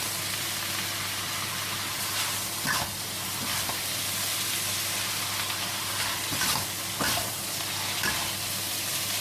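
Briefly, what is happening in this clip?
Shredded cabbage, carrot and vermicelli sizzling as they are stir-fried in a wok, with irregular sharp clanks and scrapes of two metal spatulas against the wok.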